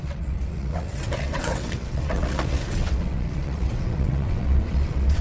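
Cardboard speaker box being opened by hand: flaps rustling and knocking, then plastic wrapping crinkling as a speaker is pulled out, in scattered short bursts. A steady low rumble runs underneath.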